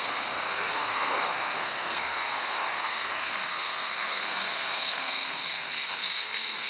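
A loud, steady, high-pitched buzzing chorus of cicadas, pulsing slightly about halfway through.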